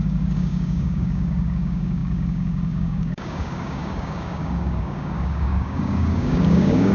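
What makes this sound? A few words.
car exhaust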